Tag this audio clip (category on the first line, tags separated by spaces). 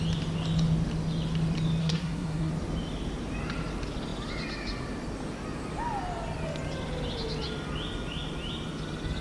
Soundscapes > Nature
nature sound-installation raspberry-pi phenological-recording soundscape weather-data modified-soundscape Dendrophone